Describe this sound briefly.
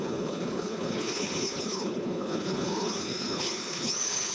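Electric drill running with a steady high whine as its bit cuts into a copper-nickel coin mokume gane billet clamped in a vise, the pitch shifting as the bit bites.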